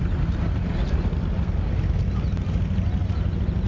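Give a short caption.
Wind buffeting the microphone: a steady low rumble that covers the other sounds.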